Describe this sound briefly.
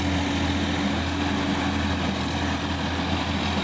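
Diesel farm tractor engine running steadily with a low throb while working a wet paddy field.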